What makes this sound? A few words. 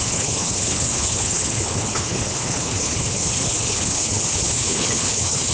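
cicadas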